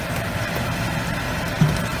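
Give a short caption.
Chopped onions sizzling steadily as they fry in oil in a pot.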